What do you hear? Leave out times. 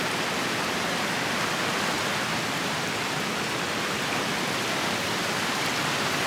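Steady, even rush of running water, like a stream or small waterfall, with no change in level.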